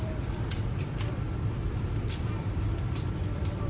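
Magformers plastic magnetic tiles clicking together as a child snaps squares onto a shape, several short sharp clicks spread over the seconds, over a steady low hum.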